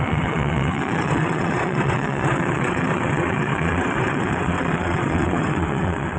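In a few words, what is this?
backhoe engine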